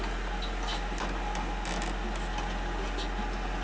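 A few isolated clicks from a computer mouse being worked, over a steady low hum.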